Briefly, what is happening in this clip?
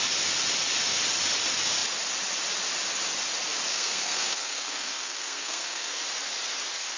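Jet Edge waterjet cutter's high-pressure water jet cutting through a stone slab: a steady hiss.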